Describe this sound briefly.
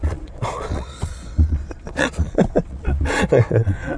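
A plastic clip-on phone mount being pressed and fumbled against a car dashboard, with dull thumps over a faint low cabin hum.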